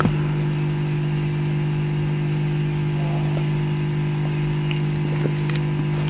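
Aquarium filter pump humming steadily at a low pitch, with a few faint clicks.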